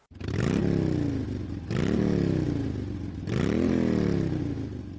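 A motorcycle engine revved three times. Each blip rises quickly in pitch, then falls away more slowly as the revs drop.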